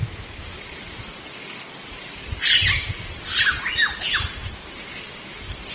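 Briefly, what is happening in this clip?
Songbirds chirping in short quick bursts.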